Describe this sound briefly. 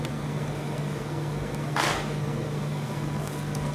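Steady low machine hum, typical of a rolled-ice-cream cold plate's refrigeration unit running. Over it come scattered light clicks of wrapped candy canes being handled and set down on the metal plate.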